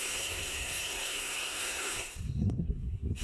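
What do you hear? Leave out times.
Electric motor and gearbox of a 6x6 RC rock crawler whining steadily as it drives.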